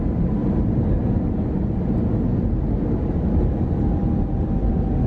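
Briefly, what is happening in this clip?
Inside the cabin of an Airbus A320 touching down and slowing on the runway: a loud, steady, deep rumble of engines and rolling wheels.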